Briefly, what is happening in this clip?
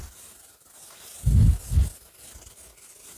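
A whiteboard being wiped with a cloth duster: several dull low thumps as the strokes hit the board.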